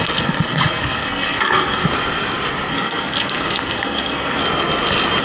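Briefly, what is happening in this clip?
Bicycle rattling and clicking as it rolls over rough pavement, over a steady rush of wind and tyre noise.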